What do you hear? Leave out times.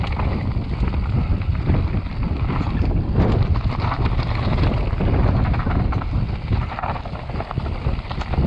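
Wind rushing over an action camera's microphone on a fast mountain-bike descent, with the clatter of the bike on a rocky dirt trail: tyres on loose stone, chain slap and frequent knocks.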